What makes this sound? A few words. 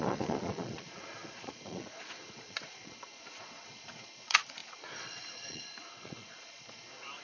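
footsteps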